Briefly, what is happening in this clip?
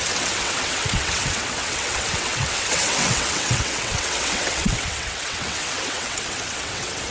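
Small waves washing around a rock and lapping over the stones of a shallow rocky shore, a steady rush of water, with a few brief low thumps scattered through it.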